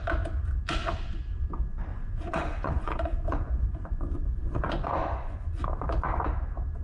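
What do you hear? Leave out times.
Hand tools being handled at close range: scattered sharp clicks and knocks over a steady low hum.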